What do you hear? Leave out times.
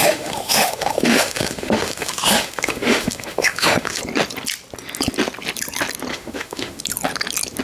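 Close-miked chewing of spicy noodles and Hot Cheetos, with irregular wet crunches and mouth clicks.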